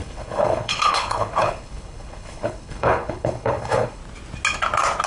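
Metal twist-off lids being screwed onto glass jars, the lid threads scraping and clicking and the glass clinking, in three short spells.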